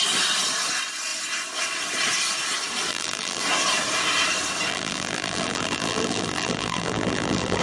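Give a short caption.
GWR 4200-class 2-8-0 tank locomotive No. 4270 pulling a train out.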